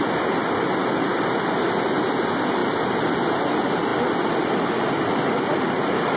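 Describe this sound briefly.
Whitewater river cascade rushing steadily: a constant, even rush of water pouring over rapids.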